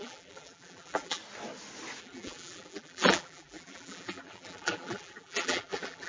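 A cardboard shipping box being handled and torn open by hand: scattered scrapes and rustles of cardboard, with one louder, brief tear a little past halfway.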